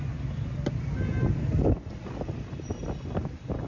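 A low rumble of background noise that drops away abruptly about halfway through, then a few light scattered taps and clinks as a basting brush is dipped into a steel pot of masala and dabbed onto fish on a wire grill.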